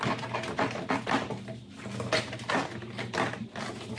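Plastic air intake duct of a Honda Ridgeline being lifted out of the engine bay by hand: scattered light plastic knocks, taps and rustles as it shifts against the surrounding parts.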